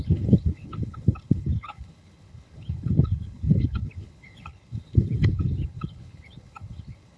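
Guinea fowl keets and adults giving many short, quick rising peeps and chirps, over louder low muffled buffeting that comes and goes in gusts.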